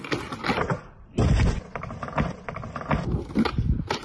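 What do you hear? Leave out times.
Skateboard on concrete: wheels rolling and a run of sharp, irregular clacks and slaps as the board pops, lands and knocks against a concrete ledge.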